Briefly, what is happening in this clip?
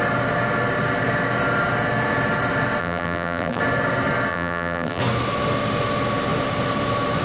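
Metal lathe running with a steady gear whine while small parts held in a 5C collet are chamfered.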